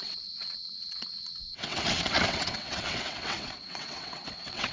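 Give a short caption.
A steady high-pitched insect drone.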